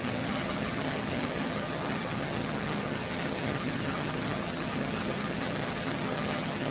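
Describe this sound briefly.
Cordless electric pet clippers running steadily with an even motor hum as the blade shaves through a Persian cat's matted coat.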